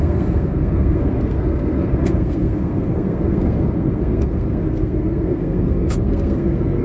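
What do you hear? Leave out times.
Car on the move: a steady low rumble of engine and road noise.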